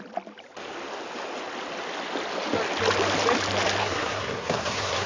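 Creek water rushing through a shallow, rocky riffle around a kayak. It starts abruptly about half a second in and grows louder, with a low steady hum joining about halfway.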